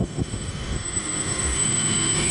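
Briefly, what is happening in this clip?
Electric brushless motor and propeller of a homemade foam RC plane whining, the pitch climbing as the throttle opens.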